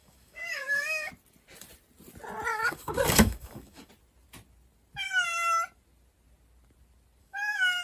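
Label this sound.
cat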